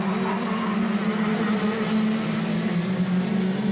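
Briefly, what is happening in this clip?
Racing karts' two-stroke engines running hard on track, a steady high-revving buzz whose pitch wavers as the karts go through the corners.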